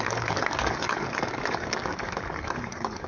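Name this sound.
applause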